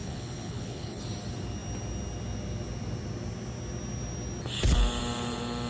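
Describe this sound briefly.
TIG welding arc on 14-gauge copper at about 160 amps, with a steady hiss and hum as the foot pedal is pulsed on and off.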